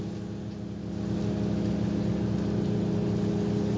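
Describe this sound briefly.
A fishing boat's engine running steadily with an even drone.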